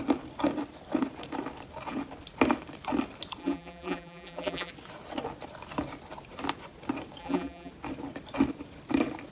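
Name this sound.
chewing chalk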